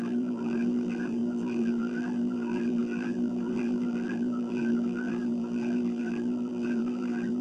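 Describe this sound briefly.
A treadmill running under someone walking: a steady motor hum.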